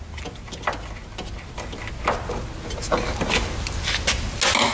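Scattered sharp clicks and taps of a wrench working the top belly pan bolt of a snowmobile loose, with the loudest pair of clicks near the end.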